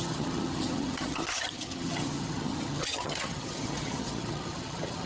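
Metal airsoft pistol parts clinking as they are dropped into the basket of an ultrasonic cleaner: a quick cluster of clinks a little over a second in and another about three seconds in, over a low steady hum.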